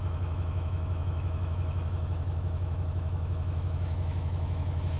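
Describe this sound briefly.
Class 70 diesel locomotive's GE V16 engine idling with a steady low throb.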